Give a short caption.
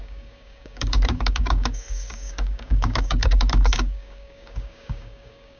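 Computer keyboard typing.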